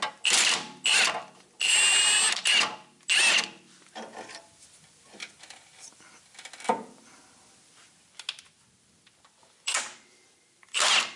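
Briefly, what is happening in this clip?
Milwaukee Fuel cordless impact wrench rattling in short bursts, spinning off the steering linkage nuts, with scattered clanks of tools on metal.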